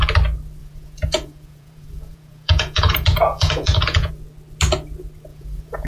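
Computer keyboard typing at a faint level as a password is entered and then entered again to confirm it. A few keystrokes come first, then a quick run of keys starting about three seconds in, then a single key press near the end. A faint steady low hum runs underneath.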